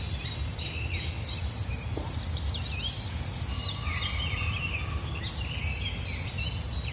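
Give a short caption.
Dawn chorus: many songbirds singing at once, chirps and trills overlapping throughout, over a low steady rumble.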